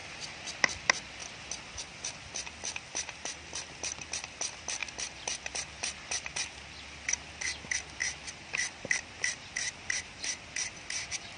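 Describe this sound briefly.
Hand-held serrated peeler shredding and slicing a raw carrot.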